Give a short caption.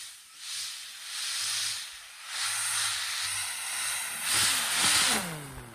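Electric motor and propeller of an RC foam Turbo Beaver running with a hissing whoosh, growing louder as the plane taxis up on snow.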